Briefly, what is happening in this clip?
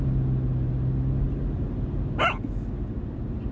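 Car cabin noise while driving: a steady low hum of engine and tyres, broken by short sharp sounds at irregular intervals, some in quick pairs.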